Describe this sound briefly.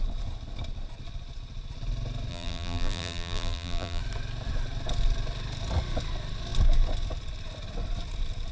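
Two-wheel-drive off-road motorcycle engine running.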